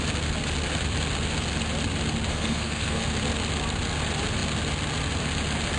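Steady cabin noise of a car driving at highway speed in heavy rain: a low engine and road hum under a constant hiss of rain on the car and tyres on the wet road.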